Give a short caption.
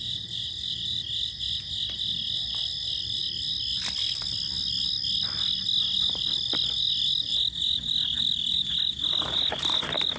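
Chorus of calling night creatures: a high, pulsing trill repeated steadily throughout.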